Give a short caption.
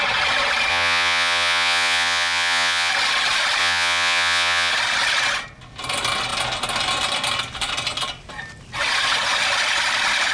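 Push reel lawnmower rolling over a lawn, its spinning reel blades rattling and whirring as they shear grass against the bottom cutting bar.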